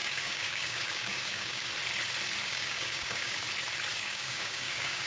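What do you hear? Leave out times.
Chicken wings frying in hot oil in a nonstick pan.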